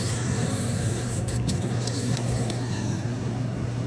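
A steady low machine hum, with a high hiss in the first three seconds and a few sharp clicks in the middle.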